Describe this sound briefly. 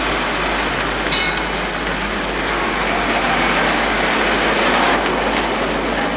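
Railway train noise: a steady rush and hiss.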